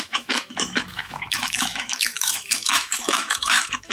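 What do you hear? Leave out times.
Close-miked eating: wet chewing and mouth sounds of a person eating rice mixed with spicy chicken soup.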